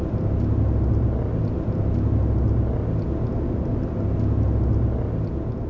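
Steady low rumble of a moving vehicle, fading out near the end.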